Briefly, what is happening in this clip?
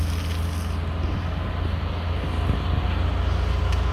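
Hitachi ZX210LC crawler excavator's diesel engine running steadily under working load, a deep drone with a faint whine above it as the boom swings and the bucket lowers.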